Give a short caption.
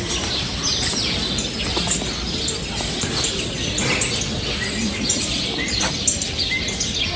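Outdoor ambience of steady low background noise, with small birds chirping and faint distant voices.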